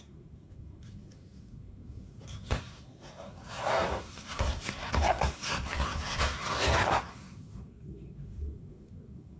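Paper pages of a book being turned and handled: a faint tap, then a few seconds of rustling paper that stops sharply.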